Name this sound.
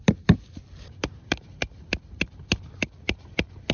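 tent peg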